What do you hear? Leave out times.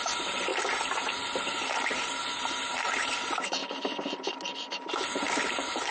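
Face being washed at a bathroom sink.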